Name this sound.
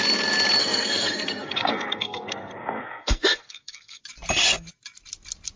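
alarm clock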